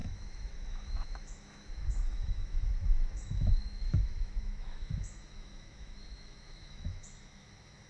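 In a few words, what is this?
insect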